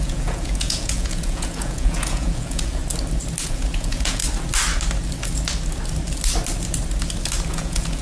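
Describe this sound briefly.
Wood fire in a fireplace crackling, with irregular sharp pops scattered through it over a steady low hum.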